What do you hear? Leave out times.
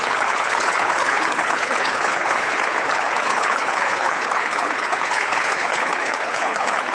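Audience applauding steadily, with a few voices from the crowd heard among the clapping.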